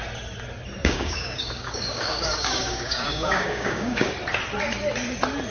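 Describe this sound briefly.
Table tennis balls clicking off paddles and tables, many irregular sharp ticks and bounces, with people talking in the background.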